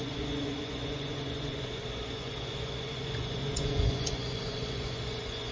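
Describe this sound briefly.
StepperOnline A6 100 W AC servo motor and its drive running faintly as the motor homes to its encoder's Z marker: a low, steady hum.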